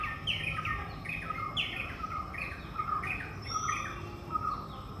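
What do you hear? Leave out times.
Several wild birds calling together in forest.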